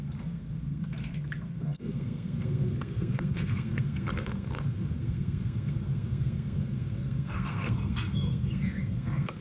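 Low, steady indoor hum of room noise, with a few faint clicks and some faint scattered sounds near the end.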